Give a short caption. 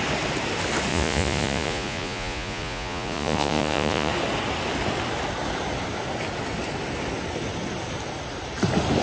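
Small sea waves breaking and washing up a sandy beach.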